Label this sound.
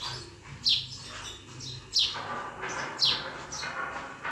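bird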